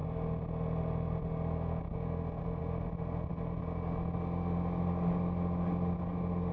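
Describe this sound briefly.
Yamaha X-Max 250 scooter's single-cylinder four-stroke engine running steadily at cruising speed on the open road.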